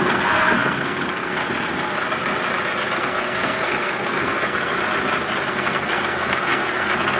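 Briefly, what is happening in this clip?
Old metal-working engine lathe running under its old electric motor.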